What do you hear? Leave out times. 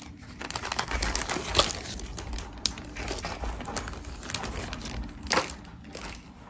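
Packaging crinkling and rustling as it is handled, with a few sharper clicks.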